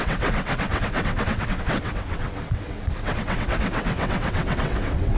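Stylus scribbling on a touchscreen: a fast run of short scratchy back-and-forth strokes, several a second, as an area of a drawing is shaded in.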